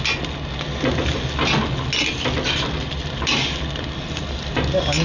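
Two metal spatulas scraping and clicking on a flat steel griddle while a rolled egg omelette is folded, in about five separate strokes over a steady low hum.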